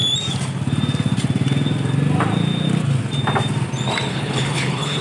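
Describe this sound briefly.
Open-air vegetable market ambience with a small engine running close by.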